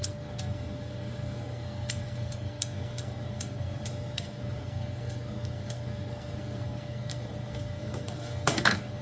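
Scattered light clicks and taps of a hard plastic soap mold and a vegetable peeler being handled on a steel table, with a louder clatter about eight and a half seconds in. Under them runs a steady background hum and a steady tone that stops at about the same moment.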